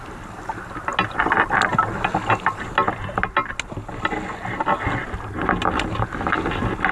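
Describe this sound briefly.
Lake water splashing and sloshing close by in irregular bursts.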